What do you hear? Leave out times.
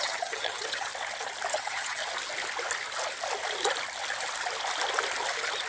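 Shallow river flowing over a riffle, a steady babbling of moving water.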